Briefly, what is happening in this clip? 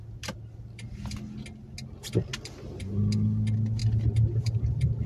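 Toyota Camry heard from inside the cabin while driving in snow.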